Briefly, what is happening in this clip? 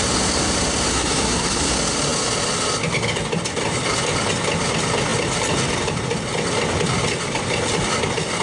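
Old front-end loader tractor's engine started and running with the starter motor stuck engaged, cranking against the engine, a horrible noise; the owner puts it down to the key switch probably sticking in the crank position. Loud and steady.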